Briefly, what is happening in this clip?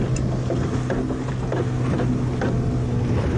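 A boat's motor hums steadily at idle while a gillnet is hauled in over the side of a small fiberglass boat. Irregular knocks and rustles come from the net and its lines against the hull.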